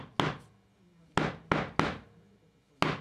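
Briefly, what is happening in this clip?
A steel hydraulic roller lifter from a 1994 Ford 4.0L OHV engine rapped against a block of wood to knock out the plunger and check ball assembly held in its bore by oil suction.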